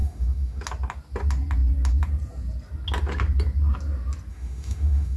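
A scatter of light clicks and taps as a pen-style cordless soldering iron is switched on with its push button and laid into its hard plastic case, over a steady low hum.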